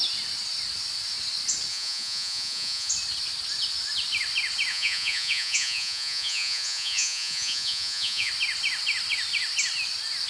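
Nature ambience: small birds chirping in quick runs of short, falling notes over a steady, high-pitched insect drone.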